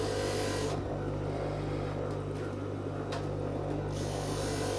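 Electric lapidary sanding wheel and dust extractor running with a steady hum, under the hiss of 240-grit paper sanding the back of an opal. The hiss drops away about a second in and returns near the end.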